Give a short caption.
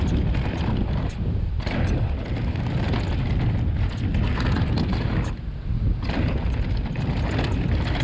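Wind buffeting a chest-mounted action camera's microphone as a 2020 Vitus Sommet CRS mountain bike descends a loose dirt trail at speed. The tyres rumble over the ground and the bike rattles and knocks over bumps and jumps.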